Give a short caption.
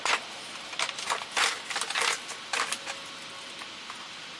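Front bumper cover of a Mercedes B-Class being pulled away from the car: a string of sharp clicks, snaps and rattles as its clips and fittings let go, in two bunches.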